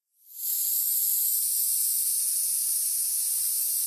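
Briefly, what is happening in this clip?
Gas torch flame hissing steadily while heating a braided copper-wire cuff. After a short break, a softer sizzling hiss as the hot copper braid is quenched in a glass of water.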